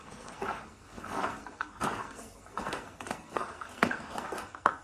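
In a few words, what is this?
footsteps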